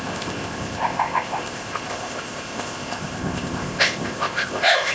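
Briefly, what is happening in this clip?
Chickens clucking in three short bursts over a steady background hiss.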